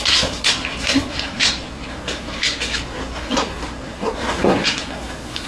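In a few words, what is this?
dog claws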